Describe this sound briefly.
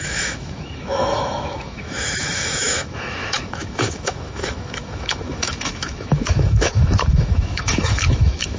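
A person chewing juicy segments of a small orange close up, with many quick wet clicks and smacks. Before that, a few short tearing swishes as the peel is pulled off.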